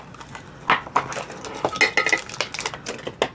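Plastic packaging of a small MP3 player being opened by hand: a run of sharp clicks, taps and plastic rattles, with a brief squeak about one and a half seconds in.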